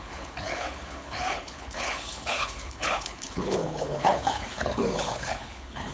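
Boxer dogs play-fighting: a quick series of short breathy sounds and scuffles, with a longer stretch of low dog vocalizing from about three and a half seconds in.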